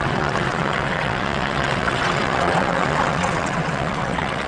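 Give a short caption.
Tugboat's engine running and its propeller churning the water, a steady rushing noise.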